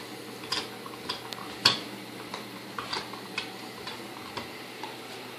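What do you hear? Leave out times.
A dog gnawing a hard nylon chew bone (Nylabone).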